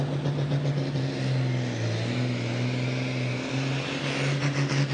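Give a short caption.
International Harvester farm tractor's diesel engine running hard under load, pulling a weight-transfer sled, with a steady pitch.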